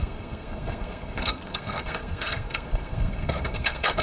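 Small clicks and rattles of a roll-top camp table's slats and frame as a corner pin is worked into its hole. They come in a few scattered bursts, the loudest about three and a half seconds in.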